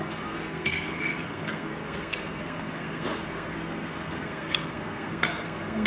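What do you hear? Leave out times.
Cutlery clinking and scraping against bowls during a meal: scattered light clinks.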